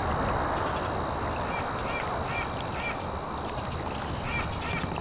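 Outdoor ambience: a soft steady hiss with a thin high steady whine, and short bird chirps repeating from about one and a half seconds in.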